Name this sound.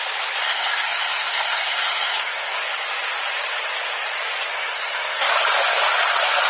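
stream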